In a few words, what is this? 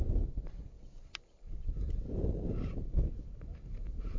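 wind noise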